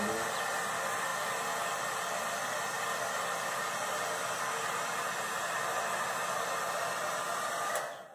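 Hand-held hair dryer blowing steadily, then switched off about seven and a half seconds in, its whoosh dying away over half a second, followed by a single sharp click.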